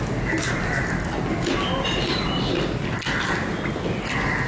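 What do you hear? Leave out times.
Close-miked eating sounds: chewing mouthfuls of mutton kacchi biriyani eaten by hand, with scattered wet mouth clicks and smacks.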